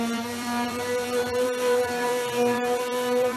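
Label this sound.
multi-tool sander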